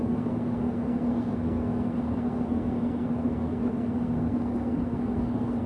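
Steady background hum with a constant low tone over even room noise, unchanging throughout.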